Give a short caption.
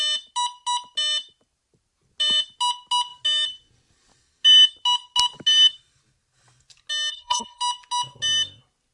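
ENERG Pro 40A brushless ESC beeping out its programming-menu codes through the E-MAX BL2220/07 outrunner motor.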